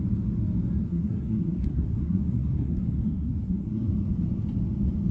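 Steady low rumble heard inside the cabin of a Boeing 777-300ER taxiing, its engines at low taxi power.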